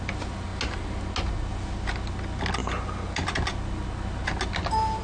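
Computer keyboard typing: faint, irregular single key clicks as a number is entered into a cell.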